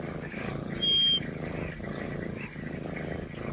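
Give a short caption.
Maine Coon cat purring softly and steadily, the purr dipping briefly between breaths.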